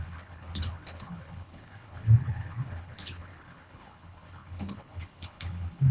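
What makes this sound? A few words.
computer mouse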